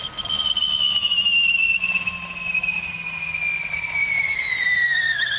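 Electric motor whine of a Gen3 Formula E car with a Mahindra powertrain, heard onboard, falling steadily in pitch as the car slows, and dropping more quickly near the end.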